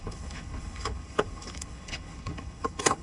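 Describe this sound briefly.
Screwdriver tightening small screws in an open steering column: irregular sharp clicks and scrapes of the tool on metal and plastic parts.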